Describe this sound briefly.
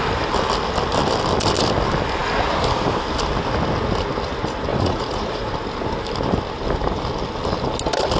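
Steady rush of wind and road noise picked up by a camera riding on a bicycle, with a few sharp knocks as it rolls along.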